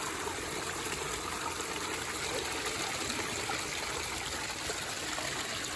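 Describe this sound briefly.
Shallow rocky stream flowing.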